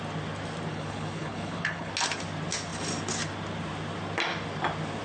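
About six sharp taps and knocks of kitchen utensils from the second second on, the loudest about four and a half seconds in, as crushed black pepper is shaken over raw chicken pieces; a steady low hum runs underneath.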